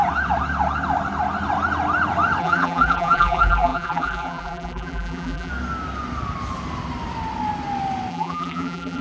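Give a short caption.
Fire engine's diesel engine pulling away.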